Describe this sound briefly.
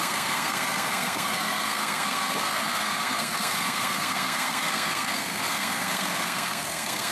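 Diesel engines of a wheeled farm tractor bogged in mud and a crawler dozer hitched to tow it, running steadily.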